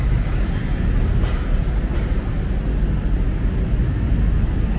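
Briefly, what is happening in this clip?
Heavy city road traffic: a steady rumble of cars and motorbikes passing on a multi-lane avenue.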